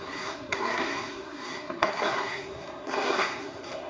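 Metal spatula scraping and stirring milk in a metal kadhai, a rasping rub against the pan in about three slow strokes.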